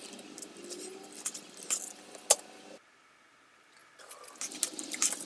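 Utility knife trimming the rubber mouse-pad backing flush around a wooden push block: faint scraping cuts and small clicks, with one sharper click about halfway through, then a brief dead gap.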